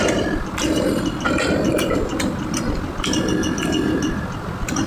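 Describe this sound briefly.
A person chewing fried chicken close to the microphone: wet chewing and squishing broken by irregular sharp mouth clicks.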